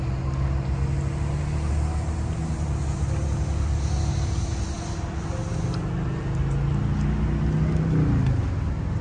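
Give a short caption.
Car engine running at idle, a low steady rumble.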